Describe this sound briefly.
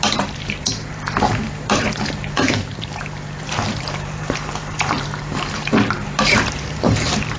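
Wooden spatula stirring beef and peppers in a wok, with many irregular clacks and scrapes against the pan. A steady low hum runs underneath.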